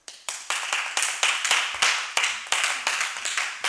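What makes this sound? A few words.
clapping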